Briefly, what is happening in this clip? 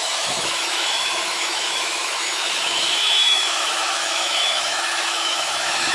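Electric hand mixer running steadily with a high whine, its beaters whisking through batter in a bowl.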